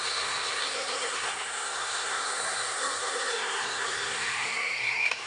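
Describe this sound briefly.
Bandsaw running and cutting through the cured epoxy overhang on the edge of an oak table top: a steady motor hum with a whine. Later the pitch wavers and shifts as a power tool works the edge.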